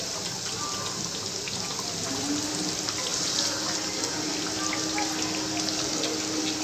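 Thick masala gravy sizzling in a kadhai on high flame as fried chicken pieces are laid into it: a steady hiss with small crackles throughout. A faint steady hum joins about two seconds in.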